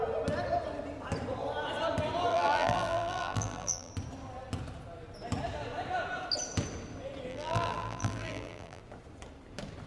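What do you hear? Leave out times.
Basketball bouncing on a hardwood court in a large, echoing gym, with players' voices calling out during play.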